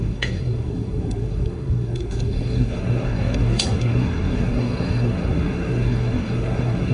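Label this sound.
screwdriver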